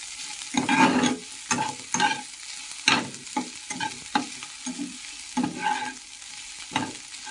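A spatula stirring and scraping onion, ginger and garlic frying in oil in a kadhai: a steady sizzle under irregular scrapes and knocks of the spatula against the pan, about two a second.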